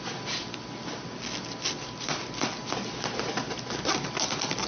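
Metal knife and fork cutting into a meatloaf in its metal pan, the utensils clicking and scraping against the pan several times, with the sharpest clicks a little past the middle and a quick cluster near the end.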